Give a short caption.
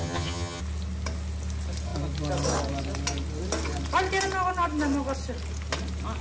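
Meat and sliced onions sizzling in hot oil in an aluminium wok while a metal spatula stirs them, scraping and clinking against the pan over and over.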